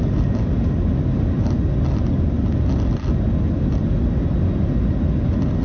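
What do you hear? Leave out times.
Jet engine and cabin noise of a Southwest Boeing 737 heard from inside the cabin: a loud, steady low rumble with a faint whine above it, holding even throughout.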